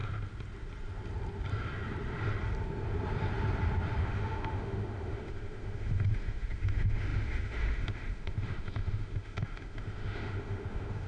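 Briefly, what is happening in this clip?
Snowboard sliding and carving down a snow slope: the board scraping and hissing over the snow in swells that rise and fall with each turn, with wind rumbling on a GoPro's microphone.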